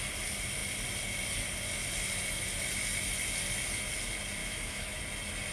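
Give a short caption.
Diesel engines of a crawler excavator and a dump truck running steadily as the excavator digs and loads soil into the truck, with a constant low hum and a few faint knocks.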